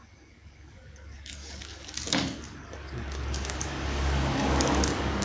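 Thin clear plastic film crinkling and clicking as it is handled in the fingers. Under it a low rumble grows steadily louder.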